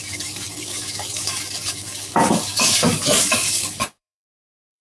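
Crumbled firm tofu frying in olive oil in a pan. A faint sizzle runs for about two seconds, then a utensil strikes the pan and stirs the sizzling tofu with scraping strokes. Just after four seconds the sound cuts out completely.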